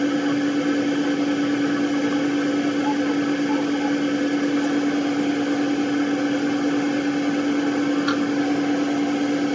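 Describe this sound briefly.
A steady electric hum at one held pitch, like a small motor or fan running.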